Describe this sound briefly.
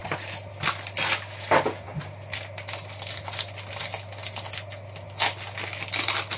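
Trading cards, their clear plastic toploader holders and a box or pack being handled and opened on a tabletop.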